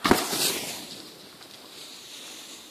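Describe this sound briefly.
Ski jumper's skis landing on packed snow.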